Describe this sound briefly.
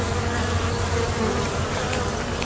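Honey bees buzzing at a hive entrance: a steady hum of many wingbeats, with pitches wavering as individual bees fly close.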